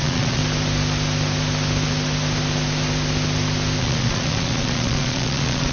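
Steady hiss with a low electrical hum underneath: the blank soundtrack of an old 16 mm film transferred to video.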